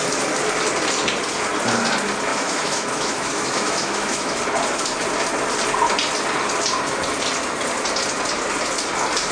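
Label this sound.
shower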